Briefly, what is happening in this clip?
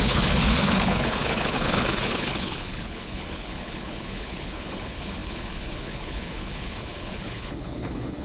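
Automatic rollover car wash heard from inside the car: the gantry machinery running and water spraying onto the bodywork.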